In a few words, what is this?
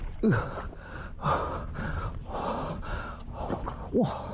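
breathing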